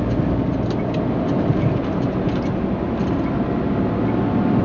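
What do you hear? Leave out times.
Hino semi-truck tractor's diesel engine and road noise heard inside the cab while cruising at expressway speed: a steady low drone with a few faint ticks.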